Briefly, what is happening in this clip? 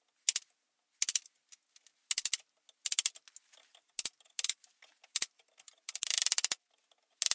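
Chisel and carving knife shaving a wooden handle held in a vise.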